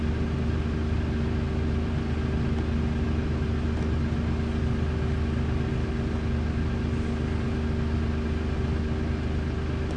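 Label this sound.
hum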